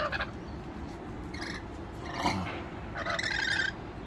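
Rainbow lorikeets giving several short calls, with a longer one near the end.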